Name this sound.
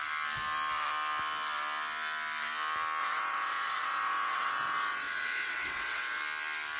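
hair trimmer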